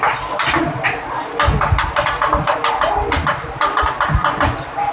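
Front-panel push buttons of an LG CRT television clicking: a few single presses, then from about one and a half seconds in a rapid run of about six or seven clicks a second as the contrast setting is stepped.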